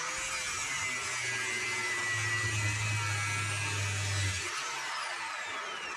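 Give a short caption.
Angle grinder grinding steel on the underside of a car, a steady high grinding hiss over the motor's hum.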